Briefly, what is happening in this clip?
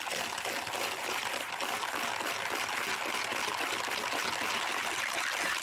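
A utensil working in a mixing bowl.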